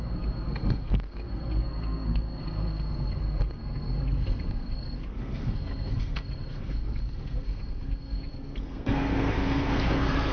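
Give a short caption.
Road-vehicle noise.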